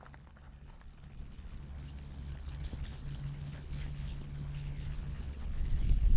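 Open-field pasture ambience recorded on a sensitive stereo microphone pair. A steady high-pitched insect drone from cicadas runs over a low hum, with a few faint clicks. A low rumble swells about five and a half seconds in.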